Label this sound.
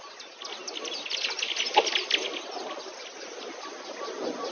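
insects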